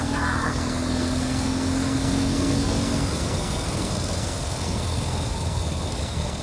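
Ural sidecar motorcycle's flat-twin engine running steadily while riding, a low drone. A steady hum over it stops about three seconds in.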